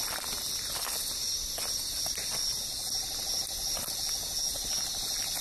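Night insects chirping in a steady, high, evenly pulsing chorus, with a few scattered soft clicks.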